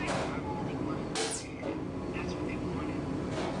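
A steady background hum with faint voices, and two brief rustling knocks from a phone being handled near the microphone about a third of a second and one and a half seconds in.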